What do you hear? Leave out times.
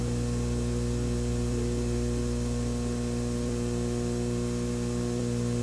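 Steady electrical mains hum with faint hiss, unchanging throughout, in the gap between announcements.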